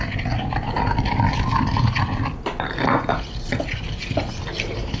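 Stone pestle stirring and working a wet coconut-milk spice marinade in a stone mortar: faint wet scraping and squishing with small knocks of stone on stone, one a little louder about three seconds in.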